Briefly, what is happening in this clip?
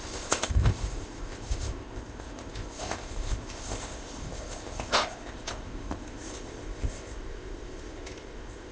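Cast iron sewing machine stand parts being handled and unpacked from a cardboard box.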